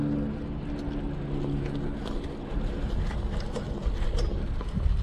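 Bicycle ridden over a rough, sandy trail: a steady low rumble of riding noise with frequent small rattles and clicks from the bike.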